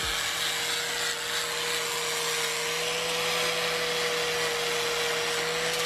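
Small angle grinder running steadily with a plastic abrasive pad pressed against a feathering propeller, cleaning it down to bare metal without cutting into it. The motor holds one steady whine over a scraping hiss, then starts to slow and drop in pitch near the end.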